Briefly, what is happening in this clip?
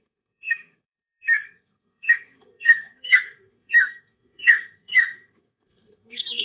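Junglefowl hen clucking.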